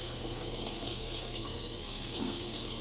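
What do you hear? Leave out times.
Bathroom sink tap running steadily into the basin.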